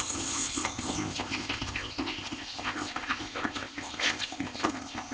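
Petrol being poured from a bottle into a Royal Enfield Hunter 350's fuel tank, a steady liquid trickle and splash.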